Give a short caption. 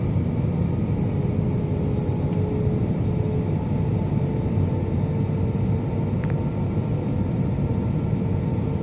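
Airliner cabin noise on descent: the steady, deep rush of jet engines and airflow heard from a seat over the wing.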